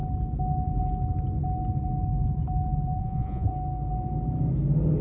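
Car engine and road noise heard from inside the cabin as the car rolls slowly, a steady low rumble that swells slightly near the end. Over it runs a steady mid-pitched tone, broken at even intervals about twice a second, which stops about four and a half seconds in.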